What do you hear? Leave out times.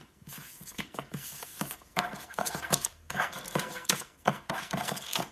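Small hand-cut paper cards being picked up and flipped face down on a wooden tabletop: a string of light, irregular taps and paper rustles.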